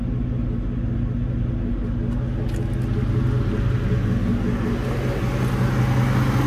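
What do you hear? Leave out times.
A Chevrolet Tahoe V8 idling steadily while its electric radiator cooling fan runs on its high speed.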